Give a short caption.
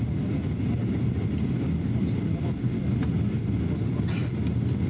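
Steady low rumble of jet engines and airflow heard inside the cabin of a Ryanair Boeing 737 airliner on its landing approach.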